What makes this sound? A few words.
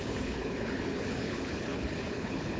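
train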